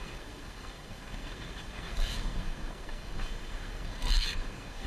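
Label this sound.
waves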